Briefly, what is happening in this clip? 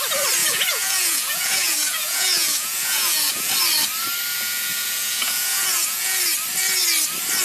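Electric angle grinder fitted with a sanding disc, sanding a wooden board.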